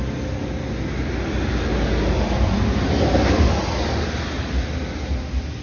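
A motor vehicle passing on the road, its noise swelling to a peak about three and a half seconds in and then fading away.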